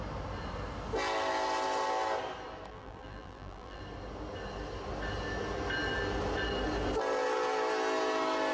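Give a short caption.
Norfolk Southern diesel freight locomotive passing close by with its engine rumbling. Its horn sounds a short blast.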